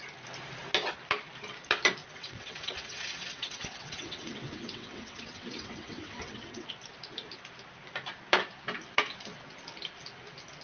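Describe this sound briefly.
Sliced onion and garlic sizzling in oil as they are sautéed in a frying pan, with a metal ladle clacking and scraping against the pan in quick runs of strokes as it stirs.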